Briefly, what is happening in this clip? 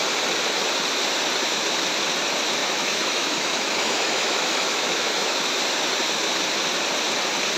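Stream water rushing steadily over rock slabs and small cascades.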